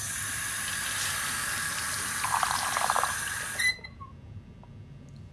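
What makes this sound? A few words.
water tap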